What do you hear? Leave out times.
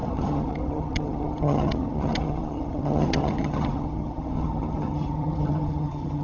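Inside a moving trolleybus: a steady electric hum runs throughout, under a rumble from the road and frequent rattles and knocks from the bodywork.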